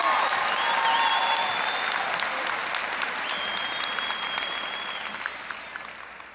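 Large audience clapping and cheering, the applause dying away gradually over the last few seconds.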